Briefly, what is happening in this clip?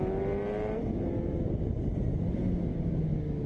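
Motorcycle engine ridden hard, heard from on the bike: the revs climb again and again, each climb broken by a gear change, and the pitch falls as the throttle closes for the bends.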